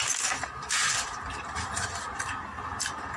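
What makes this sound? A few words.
plastic wrapper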